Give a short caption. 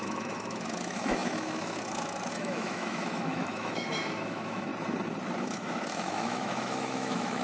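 Diesel engines of a Mahindra 575 DI four-cylinder tractor and a JCB backhoe loader running steadily at low speed.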